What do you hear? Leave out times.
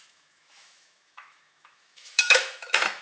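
Chef's knife crushing garlic cloves on a cutting board.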